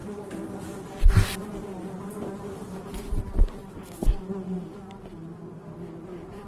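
Steady insect buzzing, with a few dull thuds of a heavy book being handled; the loudest thud, with a short papery rustle, comes about a second in.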